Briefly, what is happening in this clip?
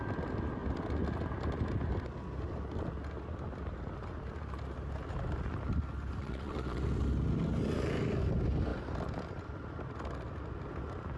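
Motorcycle engine running while being ridden, with wind buffeting the microphone and tyre noise.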